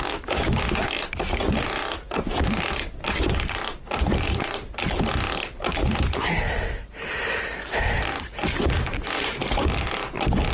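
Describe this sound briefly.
Dnepr K-650 flat-twin motorcycle engine being cranked over by hand again and again for a compression test.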